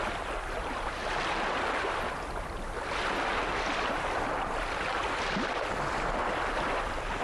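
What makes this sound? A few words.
water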